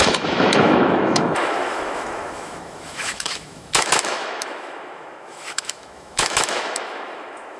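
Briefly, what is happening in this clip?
Unsuppressed 300 Blackout rifle fired with 220-grain subsonic rounds through a Q Cherry Bomb muzzle device.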